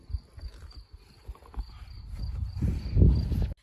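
Insects trilling steadily in a faint, high, pulsing tone. Low rumbling handling noise builds over the last second and a half and cuts off suddenly.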